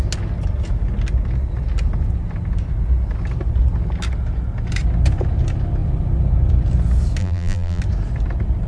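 Inside a car's cabin, a steady low rumble of the car driving slowly over a rough, unpaved dirt road, with scattered light clicks and ticks.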